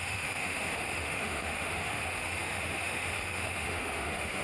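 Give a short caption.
Engine and propeller drone of a small high-wing jump plane mixed with slipstream wind rushing past the open door.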